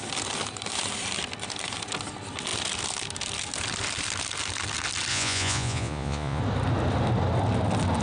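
Greaseproof paper wrapping of a doner kebab crinkling and rustling as it is handled and peeled open. Near the end a low engine rumble from a passing road vehicle swells and fades, becoming the loudest sound.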